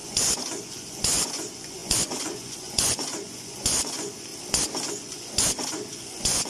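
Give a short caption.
Brazing ring inserting machine for U-tubes cycling steadily.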